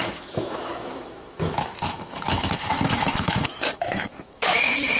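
Ice cubes knocking and clattering inside the plastic jar of a Blendjet portable blender as it is handled, its blade stuck in the frozen ice. A sudden loud rush of noise comes near the end.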